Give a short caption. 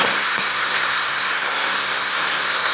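Homemade saltpeter-and-sugar rocket motor burning with a steady hiss.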